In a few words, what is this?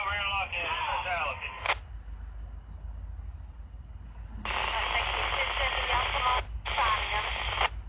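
radio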